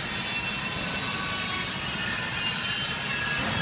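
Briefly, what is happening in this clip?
240 V vacuum homogenizer mixer machine running under test: a steady mechanical whir and hiss with a few faint steady tones.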